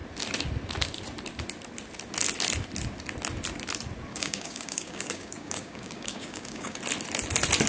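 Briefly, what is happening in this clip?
Plastic inner packet of a Pocky box crinkling and crackling as it is handled and pulled open.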